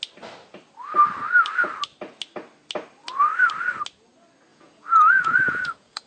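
A person whistling to call a puppy: three whistles, each about a second long with a warbling pitch, with a few sharp clicks between them.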